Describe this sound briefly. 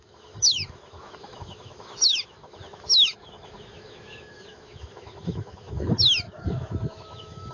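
Three-week-old Altai Bantam chick peeping.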